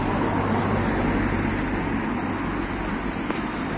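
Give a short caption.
Water pouring from a stone fountain's spout into its basin, a steady splashing.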